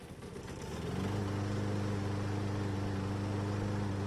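Radio-controlled push mower's gasoline engine starting by remote: it catches about a second in, then runs at a steady, even speed.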